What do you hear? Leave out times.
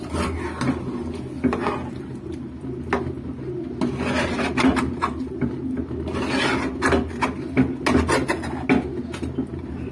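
A flat spatula scraping and knocking against a kadai as chicken in a thick sauce is stirred: irregular scrapes and clinks.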